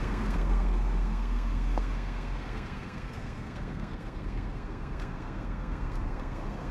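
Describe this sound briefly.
Street traffic on a wet road in the rain.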